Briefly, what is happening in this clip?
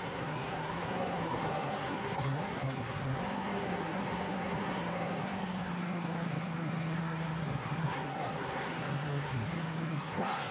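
Mercedes-Benz C63 AMG's 6.2-litre V8 with a full Innotech Performance Exhaust, heard from inside the cabin while driving, its pitch rising and falling as the car accelerates, shifts and eases off.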